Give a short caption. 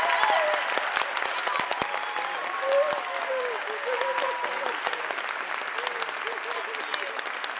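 An audience breaks into applause all at once.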